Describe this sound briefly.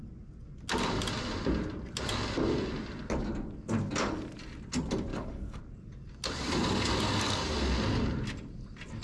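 Electric trailer winch running under load as it pulls a log onto the trailer deck, its pitch wavering with the strain.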